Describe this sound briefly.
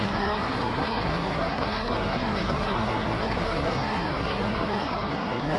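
Engine of a moving vehicle running steadily under loud rushing road and wind noise in traffic.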